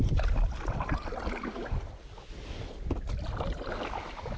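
Water splashing and lapping around a paddleboard, with wind gusting on the microphone. The gusts are strongest at the start and ease off through the middle.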